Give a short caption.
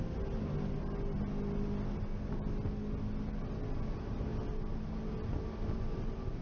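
2014 Scion FR-S's naturally aspirated 2.0-litre flat-four, fitted with an aftermarket header and Tomei titanium exhaust, pulling hard at speed around a track, heard from inside the cabin.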